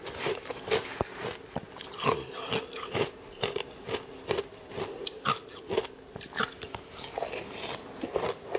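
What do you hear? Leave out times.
Crushed ice crunching and cracking between teeth as it is bitten and chewed, picked up close by a clip-on microphone.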